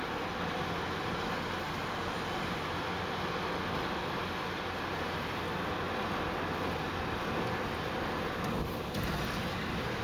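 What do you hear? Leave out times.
Steady road noise inside a moving car at highway speed: tyres on the pavement and engine hum.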